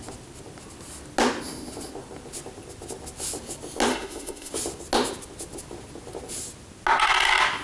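A coin scraped and tapped against the glass back of a Huawei Nova 3i in a scratch test. There are three sharp clicks, then a louder rattling scrape lasting about half a second, about six and a half seconds in.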